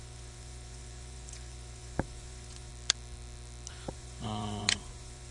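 Steady electrical mains hum picked up by the recording setup. A few sharp clicks are heard, and a short, low, steady tone lasts about half a second around four seconds in.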